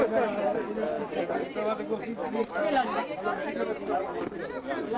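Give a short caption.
Many people talking over one another at once, a lively crowd chatter, with a few sharp clicks scattered through it.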